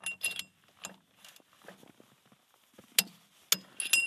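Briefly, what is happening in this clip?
Ratchet wrench and socket tightening a wheel spacer onto a tractor's front hub: irregular metallic clicks and clinks in scattered groups, some with a short metallic ring.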